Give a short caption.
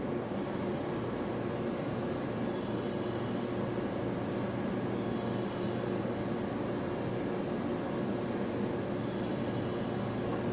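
A JNR-era express-type electric train standing at the platform with its onboard auxiliary machinery running: a steady hum with several constant tones and a high, even whine.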